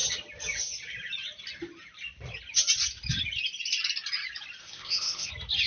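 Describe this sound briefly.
A flock of budgerigars chattering and warbling without a break, with wing flaps and short low thumps as birds move about in leafy branches.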